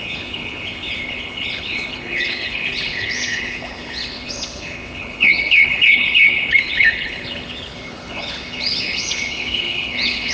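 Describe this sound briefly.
Songbirds singing.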